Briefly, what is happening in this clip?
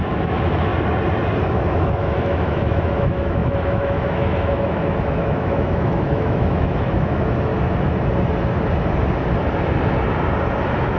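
Boeing 747-400 jet engines running as the airliner taxis.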